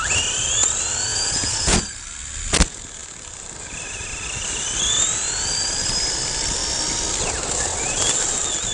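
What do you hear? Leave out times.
The electric motor and drivetrain of a radio-controlled short course truck, heard from its onboard camera.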